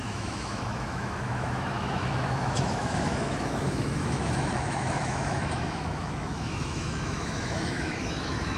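Steady engine noise with a low hum, growing a little louder about one and a half seconds in.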